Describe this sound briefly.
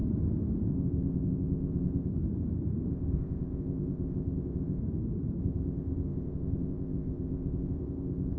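Steady low rumble inside the cabin of a Boeing 737-800 taxiing on the ground, from its CFM56-7B engines and the rolling aircraft.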